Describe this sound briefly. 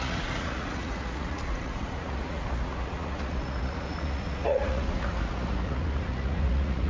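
City street ambience: steady traffic noise from passing cars.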